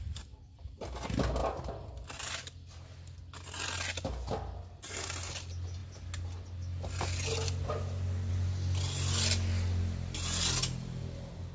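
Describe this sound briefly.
Long-handled metal shovel scraping and scooping loose soil in repeated separate strokes.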